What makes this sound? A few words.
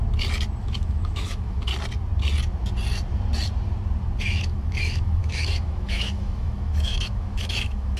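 pipe scraping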